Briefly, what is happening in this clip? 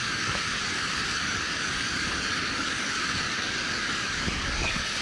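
Large waterfall heard from close to its plunge pool: a loud, steady, high hiss of falling water and spray.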